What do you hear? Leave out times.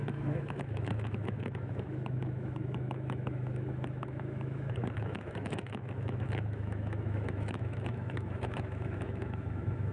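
An old Yamaha Vega's small four-stroke engine running steadily while the bike is ridden along a road.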